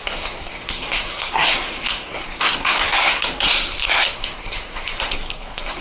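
Footsteps crunching and scraping over plaster rubble and debris on a concrete floor, an irregular run of crackling steps.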